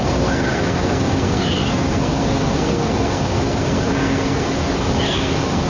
Sherwood Forest - Spring
Dappled sunlight on a spring afternoon brings peaceful tranquility to the 'burbs, living here in status symbol land.
Major elements:
* Leaf blowers
* Lawn mowers
* Birds, dogs, insects
* Planes, trains & automobiles
* Distant shouts from the elementary school playground
* My dog settling down in the sun